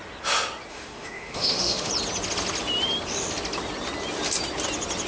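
Small songbirds twittering, with short whistled chirps and quick repeated high notes, over a steady background rustle. There is a brief rustle about half a second in and a single click near the end.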